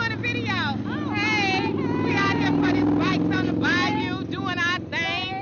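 A motorcycle engine running close by, its steady drone swelling louder through the middle and easing near the end, under women talking.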